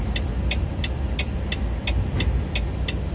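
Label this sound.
turn signal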